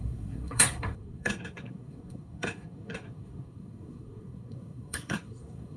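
Light metallic clinks and knocks of stainless steel kitchenware as raw sardines are picked out of a colander and laid in a pressure cooker basket. About six scattered clinks, the first the loudest.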